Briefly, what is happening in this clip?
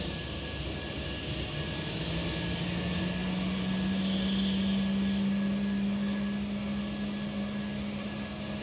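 Jet fighter's engines running.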